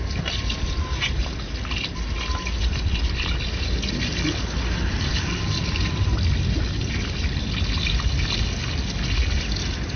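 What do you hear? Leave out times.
Water pouring from a plastic watering can onto loose soil: a soft trickle, with a few short knocks before it.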